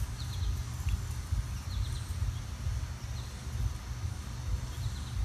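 A low, uneven rumble, with small birds chirping faintly in quick groups of two or three high notes about every one and a half seconds.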